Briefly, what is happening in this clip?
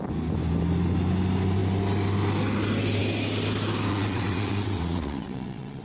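A 2003 New Flyer D40LF transit bus.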